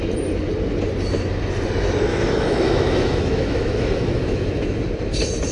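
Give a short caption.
Passenger train coaches rolling past, wheels running on the rails in a steady rumble with a few sharp clicks.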